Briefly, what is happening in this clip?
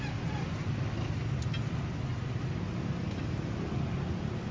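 Steady street traffic, mostly motorbikes, running by continuously at an even level.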